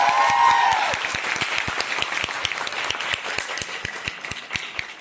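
Audience applauding: a dense round of hand claps that thins out and fades toward the end.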